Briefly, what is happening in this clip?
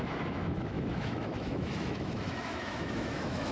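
Twin-engine Airbus A320-family jet airliner on final approach, passing low overhead: a loud, steady rush of engine noise, with a faint whine that slides down in pitch as it goes past.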